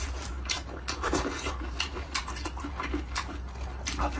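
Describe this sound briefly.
Close-miked eating sounds.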